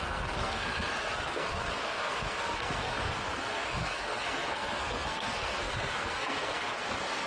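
Wind blowing across the microphone: a steady rushing noise with irregular low rumbling buffets.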